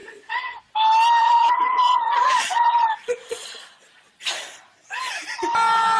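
A young woman's high-pitched squealing screams of joyful surprise, one held for about two seconds, with shorter squeals and breathy sobs around it. Near the end the sound cuts suddenly to steady crowd noise with a raised voice over it.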